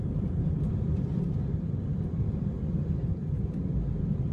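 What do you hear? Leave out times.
Airbus A319 jet engines at takeoff power, heard inside the cabin: a steady, loud, low rumble as the airliner rolls down the runway and lifts off.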